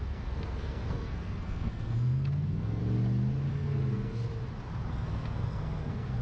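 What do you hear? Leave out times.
City street traffic heard from a moving bicycle: steady road rumble.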